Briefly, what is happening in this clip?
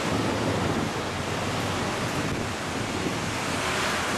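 Steady road noise of city traffic and a moving sightseeing bus's engine, heard from the bus's upper deck.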